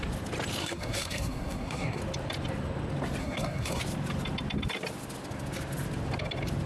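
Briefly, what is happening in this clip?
Irregular metal clinks and knocks of hand tools and suspension parts being handled at a car's front wheel hub, over a steady low hum.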